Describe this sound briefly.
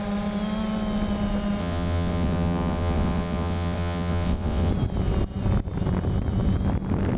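DJI Phantom quadcopter's motors and propellers in flight, a loud steady buzzing drone heard close up from the camera mounted on the aircraft.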